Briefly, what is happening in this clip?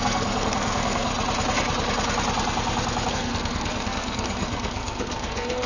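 The single-cylinder diesel engine of a two-wheel power tiller runs steadily with a fast, even chugging while the machine tills the field.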